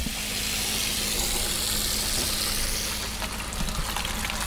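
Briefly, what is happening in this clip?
Tap water running from a faucet into a shallow plastic sink basin and down its drain, a steady splashing hiss.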